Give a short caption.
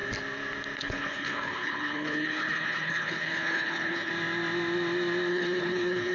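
Motorcycle engine running while riding, heard from a camera mounted on the bike.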